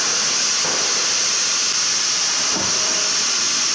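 CNC hydraulic die forging hammer running with a loud steady high hiss from its hydraulics, with several dull blows a second or two apart as it strikes a hot workpiece on the die.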